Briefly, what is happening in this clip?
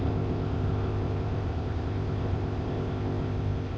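Caterpillar 140H motor grader's diesel engine running steadily as the machine travels along a dirt road, heard from on the machine: a constant low drone with no change in speed.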